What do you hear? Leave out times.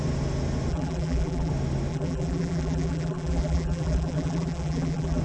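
Helicopter running steadily: an even engine and rotor drone with a strong low hum and no changes in pitch or level.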